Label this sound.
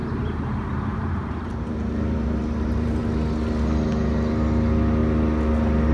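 motorboat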